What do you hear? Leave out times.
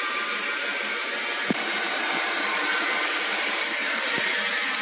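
Large horizontal band sawmill running, with steady mechanical noise from the machine and its blade. The sound changes abruptly a few times. In the latter part a thin steady whine sits over it, with a sharp click or two.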